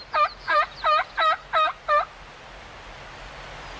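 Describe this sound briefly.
Turkey calling.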